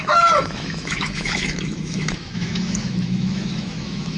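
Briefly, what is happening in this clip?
A rooster crowing.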